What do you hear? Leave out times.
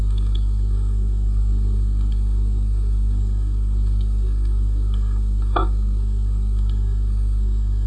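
Steady low electrical mains hum in the recording.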